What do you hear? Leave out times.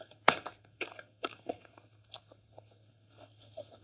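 A dog nosing a slide-puzzle treat toy, with sharp clicks and knocks as the toy and its slides shift.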